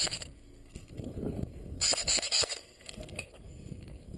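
Airsoft rifle firing: a quick pair of shots right at the start, then a rapid burst of about five shots about two seconds in, each a sharp crack.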